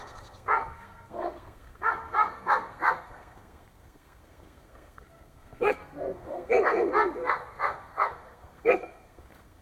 Kruhelska, Przemyśl, Poland - (69) Dogs barking on the way to The Tatars Barrow and The Zniesienie Hill
Binaural recording of dogs barking on the way to The Tatar's Barrow and The Zniesienie Hill.
recorded with Soundman OKM + Sony D100
sound posted by Katarzyna Trzeciak